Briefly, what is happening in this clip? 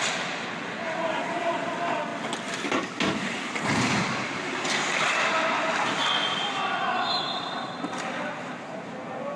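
Ice hockey practice: skate blades scraping and carving the ice, with sharp cracks of sticks striking pucks.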